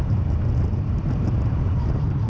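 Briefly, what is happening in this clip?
Two-seater go-kart running on track with wind noise on the microphone. Its whine rises and falls with speed through the corners.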